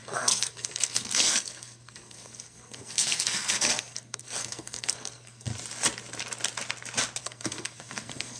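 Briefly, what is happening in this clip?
Christmas wrapping paper being torn and crumpled off a gift, in repeated rustling bursts with short pauses between them, over a faint steady low hum.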